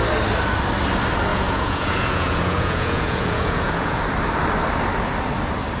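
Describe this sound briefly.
Street traffic: a motor vehicle passes close.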